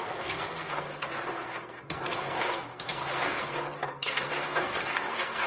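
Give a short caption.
Manila clam shells clattering and scraping against each other and a stainless steel bowl as hands rub them in salted water to clean the shells. Dense clicking that stops and starts abruptly a few times.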